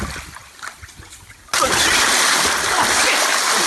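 Pool water splashing and churning as two people wrestle in it, starting suddenly and loudly a little under two seconds in, after low rumbling.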